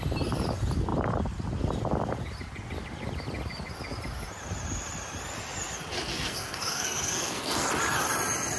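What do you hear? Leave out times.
Wind on the microphone, with the brushed electric motor of a Traxxas Slash RC truck whining up and down in pitch as the truck accelerates and slows around the track.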